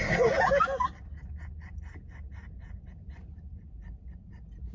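Young women laughing: a loud burst of laughter for about a second, then quiet, breathless, wheezing laughter in short, even gasps.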